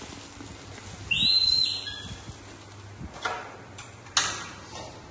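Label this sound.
monkey call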